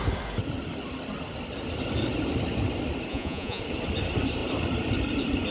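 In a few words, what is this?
electric train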